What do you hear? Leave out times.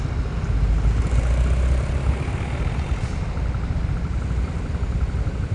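Motorcycle riding along at road speed, with wind buffeting the helmet- or bike-mounted action camera's microphone: a steady low rumble that swells louder a couple of times.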